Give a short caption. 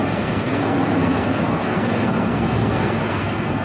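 Southern Pacific 4449 steam locomotive and its passenger train running past at a distance, heard as a steady rumble.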